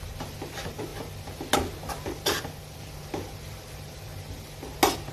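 A spoon stirring instant noodles in a kadhai, scraping and clinking against the pan about five times, over a low steady hum.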